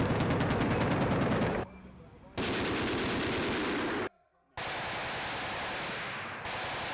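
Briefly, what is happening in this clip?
Military live-fire sounds in a run of short clips with abrupt cuts.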